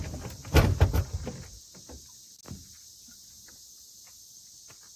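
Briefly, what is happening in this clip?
Steady insect chorus, with scattered knocks and thumps of someone stepping about on a boat's deck and climbing off the bow onto a fallen tree.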